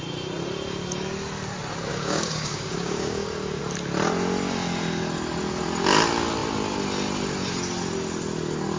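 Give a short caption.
TVS Ntorq scooter's small single-cylinder engine running at low speed, the pitch drifting up and down as the rider eases the throttle in slow traffic. A few brief, sharp street sounds stand out over it.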